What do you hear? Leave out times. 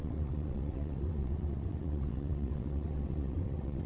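Steady cabin noise inside a jet airliner on approach: the low rumble of the engines and airflow heard through the fuselage, with a faint steady hum.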